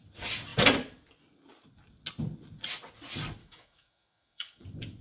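A person eating tacos close to the microphone: a loud bite about a second in, then chewing noises mixed with several sharp clicks and knocks.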